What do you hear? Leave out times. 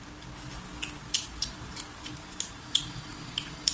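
Close-up chewing of crispy fried food.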